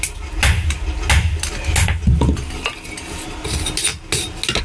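Hammer blows on a knife blank on an anvil: four sharp metallic strikes in an even rhythm, about three every two seconds, then lighter, quicker taps and clinks over the second half.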